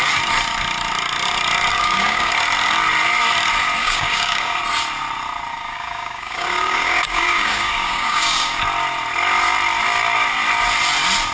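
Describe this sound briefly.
Small four-stroke pit bike engines, around 110cc, revving up and down under throttle on a dirt trail.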